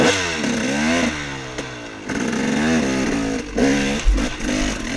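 Off-road dirt bike engine revving up and down again and again as the throttle is worked, cutting in suddenly at the start.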